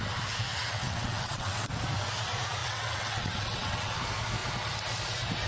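Steady engine drone under a loud rushing noise, as inside a moving vehicle or aircraft, with a single sharp click a little over one and a half seconds in.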